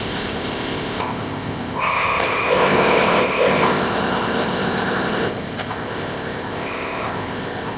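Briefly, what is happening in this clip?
Industrial sewing machines running with a steady hum.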